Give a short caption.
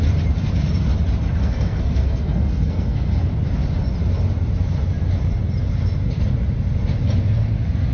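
Freight train's bogie container flat wagons rolling past on a curve, their steel wheels giving a steady loud rumble on the rails.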